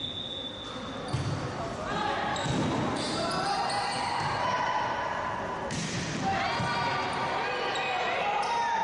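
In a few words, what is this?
volleyball game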